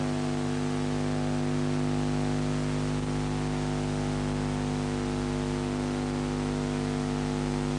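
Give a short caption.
Steady electrical hum made of several constant tones over a bed of hiss, with no other sound.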